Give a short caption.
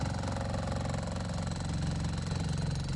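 Bosch GSH 11 E corded electric demolition hammer hammering continuously as its chisel breaks up a concrete slab.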